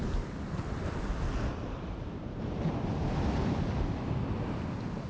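Small surf breaking and washing up a sandy beach, with wind buffeting the microphone; the wash swells about two and a half seconds in as a wave rolls up the shore.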